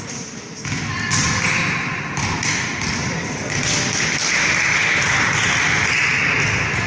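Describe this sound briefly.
Volleyball rally in a sports hall.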